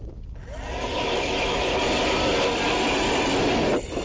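Cordless electric ice auger drilling through ice: a steady loud grinding with a faint motor whine, starting about half a second in and cutting off sharply about four seconds in, followed by a brief sound falling in pitch.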